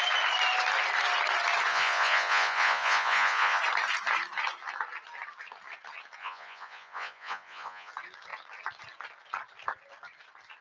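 Audience applauding, full and dense for about five seconds, then thinning into scattered claps and dying away.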